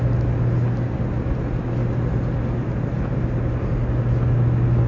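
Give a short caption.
Steady low rumble and hum of a large stone church interior's background ambience, with a few faint ticks.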